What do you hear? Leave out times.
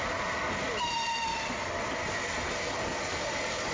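Freight train of open wagons rolling past close by: a steady, loud rumble and clatter of wheels on rails.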